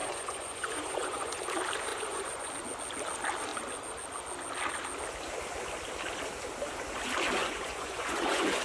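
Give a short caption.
Shallow stream running, with water splashing and swishing around the legs of a person wading through it.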